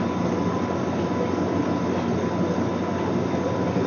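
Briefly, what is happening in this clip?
Steady background hum and hiss of the room with a faint constant high tone, unchanging throughout; no distinct handling sounds stand out.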